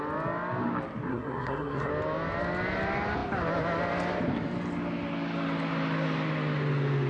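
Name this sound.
car engine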